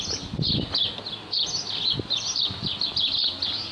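Small songbirds chirping, a fast, continuous string of short high chirps, with two dull low thuds, one under a second in and one about two seconds in.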